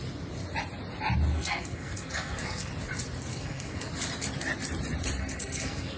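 A small dog gives one short, low woof about a second in, with a few fainter short yips around it.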